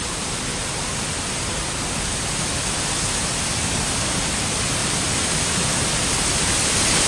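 Steady rushing hiss of a distant waterfall, growing slowly louder.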